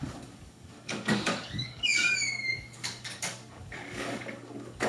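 A closet door being opened and things handled inside it: several knocks and bumps, and a short high squeak about two seconds in.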